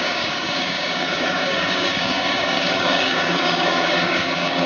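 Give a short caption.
A pack of racing motorcycles at high revs, many engines whining together at once as the bikes run through a corner.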